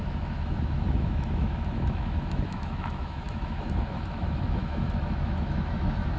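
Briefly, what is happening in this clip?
Diesel engine of an aerial ladder fire truck running steadily: a continuous low rumble with a faint steady tone above it.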